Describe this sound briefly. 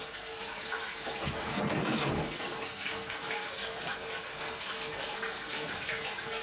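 Water falling in drops from above into a basin, a steady patter and trickle.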